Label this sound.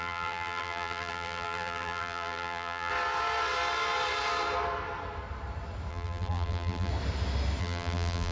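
freight train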